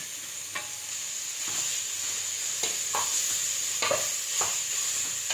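Ground beef, onion and garlic sizzling in oil in an aluminium pot, a steady hiss, while a wooden spoon stirs and scrapes the bottom of the pot about once a second from about half a second in.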